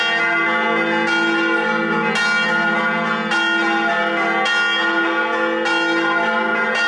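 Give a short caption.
Church bells pealing from the bell tower: several bells struck over and over in a steady, even succession, their tones ringing on and overlapping into a continuous loud peal.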